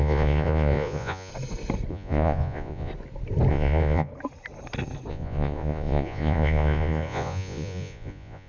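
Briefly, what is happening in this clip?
A diver breathing through a regulator, heard underwater.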